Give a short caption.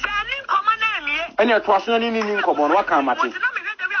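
Speech only: a person talking.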